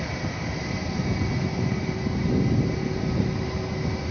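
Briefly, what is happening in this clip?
Airbus A321's twin jet engines running at low power as the airliner rolls along the ground.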